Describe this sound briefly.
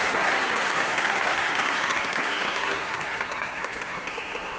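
Audience applauding: a few scattered claps.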